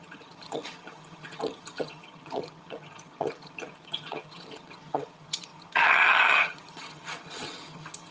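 A man gulping beer from an aluminium can, a run of soft swallows about one or two a second for some five seconds, then a loud breath out about five and a half seconds in as he lowers the can.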